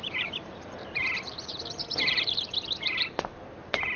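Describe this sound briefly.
Small songbird chirping and twittering: fast high trills broken by short repeated chirps.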